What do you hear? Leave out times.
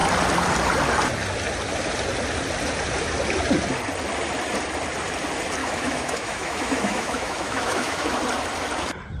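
Water flowing fast along a narrow stone channel, a steady rushing.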